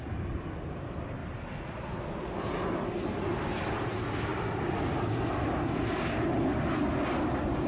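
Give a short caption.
Boeing jet airliner's engines, loud and noisy.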